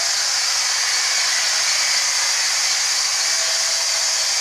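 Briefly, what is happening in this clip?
Band sawmill blade cutting lengthwise through a rain tree log, a loud steady high hiss of the running saw biting into the wood.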